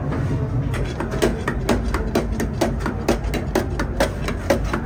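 A broad metal blade chopping and tapping through shredded kadayif pastry onto a metal künefe tray. The sharp, slightly ringing metal taps start about a second in and come about four times a second, over a steady low rumble.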